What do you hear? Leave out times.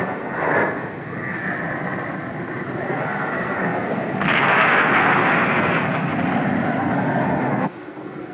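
Jet fighter noise on an old film soundtrack, a steady rushing roar.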